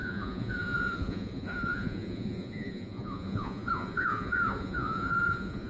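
Puppies whining: a string of high-pitched whimpers, some dropping in pitch and some held briefly on one note.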